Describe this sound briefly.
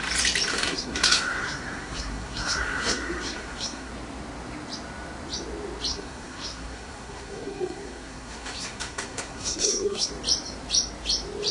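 Common house martins chirping.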